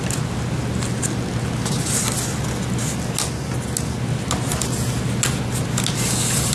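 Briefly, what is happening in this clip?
Corrugated cardboard being handled and pressed down by hand as a glued wall strip is fitted to a cardboard tile: light scrapes and rustles with scattered sharp clicks, over a steady low hum.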